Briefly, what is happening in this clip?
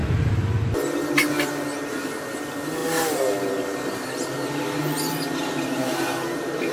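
Background noise with a vehicle engine.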